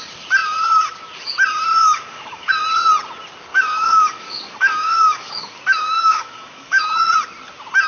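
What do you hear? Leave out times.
Great barbet calling.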